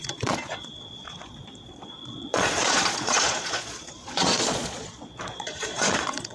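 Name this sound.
digging tool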